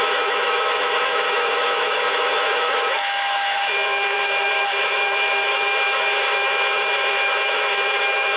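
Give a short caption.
Metal lathe running and taking a turning cut on a metal spindle blank, a steady machine whirr with a few steady tones.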